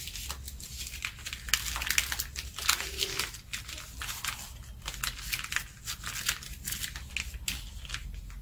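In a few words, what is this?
paper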